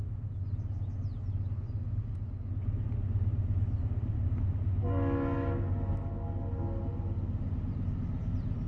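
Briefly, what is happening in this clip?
GE BB40-9WM diesel-electric locomotive running steadily as it approaches with a hopper train.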